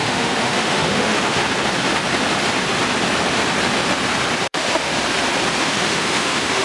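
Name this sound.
floodwater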